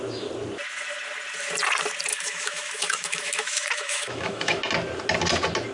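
Light, irregular clicks and taps of metal motorcycle fork parts being handled in gloved hands, growing more frequent toward the end.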